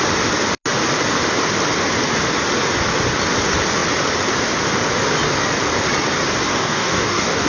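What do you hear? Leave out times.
Steady rushing of a flooded river's muddy floodwater flowing past the bank.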